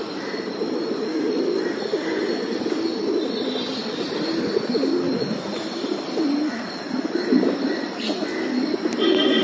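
A flock of rock pigeons cooing, many low coos overlapping continuously.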